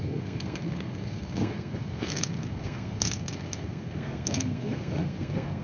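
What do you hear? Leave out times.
Small knife blade cutting and scraping at the fibrous husk and stem base of a coconut bonsai.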